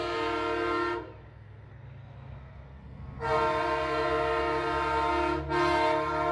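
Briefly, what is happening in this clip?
Semi trucks' air horns blowing long chord blasts, several of them in pairs.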